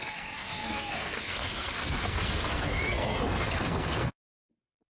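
A loud, steady rushing noise on a phone microphone, with a few distant shouted voices in it; it cuts off abruptly about four seconds in, followed by a second of silence.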